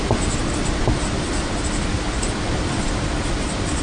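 Marker pen writing on a whiteboard: faint scratching strokes as a word is written out.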